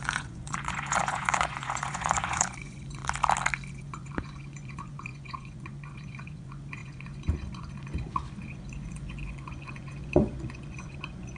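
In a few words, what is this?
pouring water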